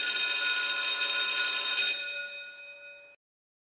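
A bell ringing: many ringing tones start suddenly, hold steady for about two seconds, then die away and cut off about three seconds in.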